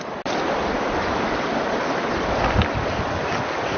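A fast-flowing muddy river rushing over stones: a steady rush of water, broken by one brief low thump a little after halfway.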